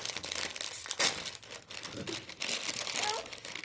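Foil potato-chip bag crinkling and rustling as a hand rummages in it and pulls out chips, loudest about a second in.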